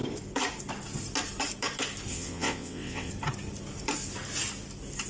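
Metal spoon clinking and scraping against a glass baking dish and a foil tray while scooping ground meat, in a string of irregular sharp taps.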